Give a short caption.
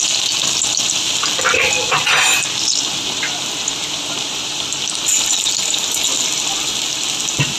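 Fritters of leafy greens in lentil-paste batter deep-frying in hot oil in a kadai.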